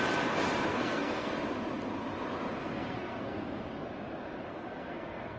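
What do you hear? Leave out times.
Airbus A320-211's CFM56 turbofan engines as the jet passes low overhead on final approach.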